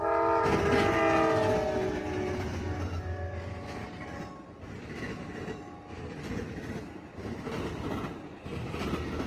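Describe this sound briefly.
Amtrak GE Genesis diesel locomotive sounding its air horn: a short blast.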